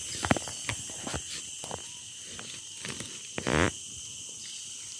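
Steady high-pitched drone of forest insects, with scattered small crackles and snaps from a wood campfire. A short buzzing rasp, the loudest sound here, comes a little under four seconds in.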